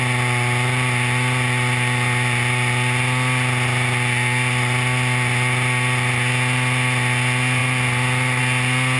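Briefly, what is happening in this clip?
DLE 30cc single-cylinder two-stroke gas engine of an RC Slipstream DHC-2 Beaver, running steadily at flying throttle, heard close from a camera on the airframe.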